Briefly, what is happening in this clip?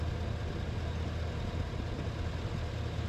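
Deere 326D skid steer's diesel engine idling steadily after its broken-crankshaft repair.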